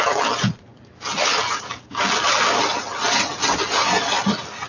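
Wrapping being torn and rustled by hand as a wrapped piece of jewelry is opened, in several spells with short pauses between them.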